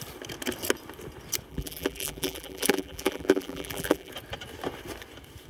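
Irregular clicks and rattles of a ratchet strap's metal buckle being handled.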